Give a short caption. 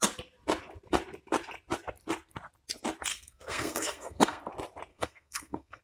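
Close-miked mouth sounds of a man biting and chewing roast chicken and mutton curry with rice, eaten by hand: irregular crunches and chewing, with brief pauses a couple of times.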